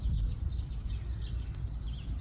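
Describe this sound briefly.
Many small birds chirping busily, in quick short falling notes, over a steady low rumble.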